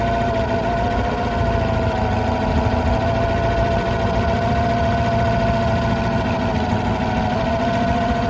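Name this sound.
outboard motor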